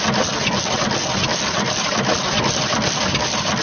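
Small single-cylinder hit-and-miss gas engine with twin flywheels running at idle, with a quick, even beat of clicks. Its crossover cam governs it by holding the exhaust valve open on the idle strokes.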